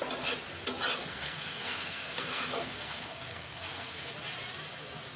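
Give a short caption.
Sliced onions sizzling in hot oil in a metal karahi, with a spatula scraping and tapping against the pan at irregular intervals as they are stirred.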